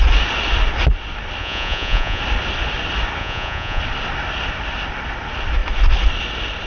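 Wind buffeting the microphone over the rolling noise of a fat bike's tyres on a rough paved road during a fast descent, with one sharp knock about a second in.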